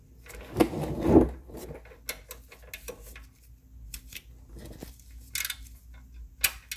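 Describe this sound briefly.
Socket ratchet clicking in short irregular runs while loosening an engine oil drain plug.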